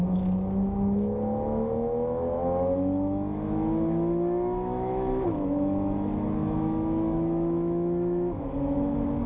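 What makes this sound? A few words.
car engine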